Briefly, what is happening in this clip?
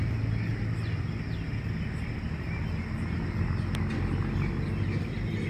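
Night-time outdoor ambience: a steady low hum under a continuous faint insect-like drone, with a few short faint chirps.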